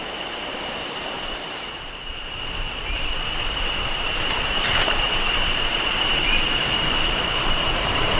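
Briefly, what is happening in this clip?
Steady high-pitched insect drone in tropical forest, one even tone that holds throughout.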